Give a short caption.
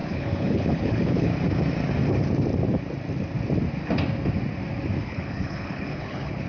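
Heavy diesel machinery running: an excavator working beside a dump truck as it loads the truck, mixed with road traffic.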